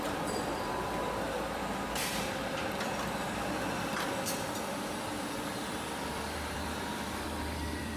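Automated foundry sand-mold handling line running: a steady machinery hum with short sharp hisses of air about two seconds in and twice around four seconds, and a deeper hum that comes in near six seconds.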